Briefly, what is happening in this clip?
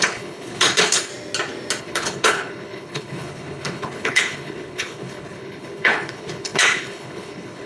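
T-handle hex key clicking and clinking against an aluminium extrusion rail and its steel bracket as a screw is backed out.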